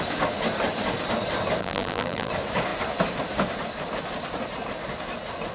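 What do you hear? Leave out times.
Saddle-tank steam locomotive giving a short whistle blast.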